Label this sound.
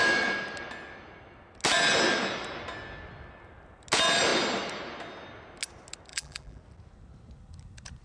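revolver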